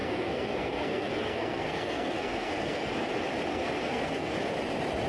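Steady rushing wash of ocean surf on a sandy beach, an even noise with no distinct breaks or impacts.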